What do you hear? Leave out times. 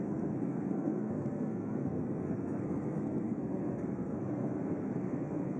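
Cabin noise of an Airbus A330-300 climbing out after takeoff: its Rolls-Royce Trent 700 engines and the airflow make a steady, deep rush.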